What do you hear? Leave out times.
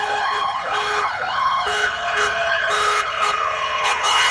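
Sirens of a passing fire engine and ambulance sounding together, overlapping and switching between slow rising-and-falling wails and fast yelps.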